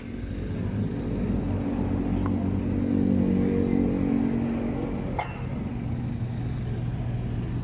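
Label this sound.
vehicle engine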